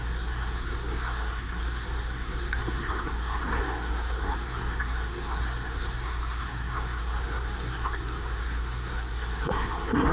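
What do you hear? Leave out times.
Muffled underwater sound of a swimmer moving through the water overhead.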